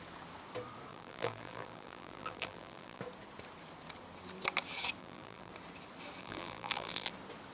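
Handling noise from a handheld camcorder pushed through a cherry laurel hedge: scattered clicks and ticks, with stiff leaves brushing and rustling against the camera, loudest in a short cluster about five seconds in and a patch of rustling soon after.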